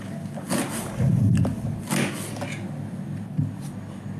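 Kitchen knife chopping spring onions on a hard countertop: several separate sharp cuts knocking against the counter, spaced unevenly about half a second to a second apart.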